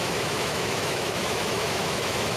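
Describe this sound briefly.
River water rushing through white-water rapids under a stone arch bridge, a loud steady rush of noise with no breaks.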